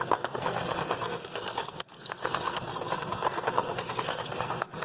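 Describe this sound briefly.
Scroll saw running, its fine blade reciprocating rapidly as it cuts an inside line through quarter-inch wood.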